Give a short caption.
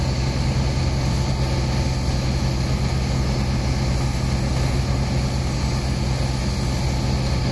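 Steady drone of a large engine driving the sand pump, with the hiss and splash of high-pressure water jets washing the sand into slurry.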